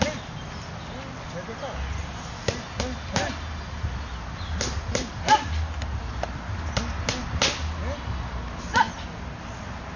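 Boxing gloves striking focus mitts: a dozen or so sharp smacks thrown in quick combinations of two or three, the loudest about five and a half seconds in.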